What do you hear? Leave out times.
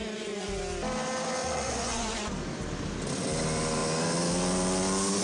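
Racing go-kart engines running at speed past the track.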